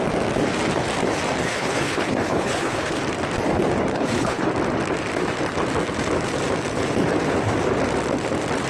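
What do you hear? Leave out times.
Fireworks going off all around: a continuous dense crackle of firecrackers, with frequent louder bangs and bursts from rockets and aerial shells.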